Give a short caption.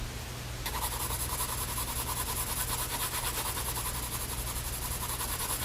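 Graphite pencil shading on sketchbook paper: faint, quick, repeated scratchy strokes.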